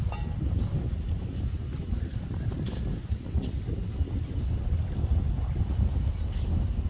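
Wind buffeting the microphone outdoors: a continuous low rumble that rises and falls.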